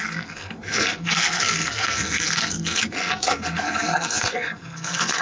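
Plastic bubble wrap rustling and crinkling as it is pulled open by hand, with a couple of sharp snaps, the louder one about four seconds in.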